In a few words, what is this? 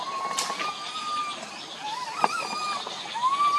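monkey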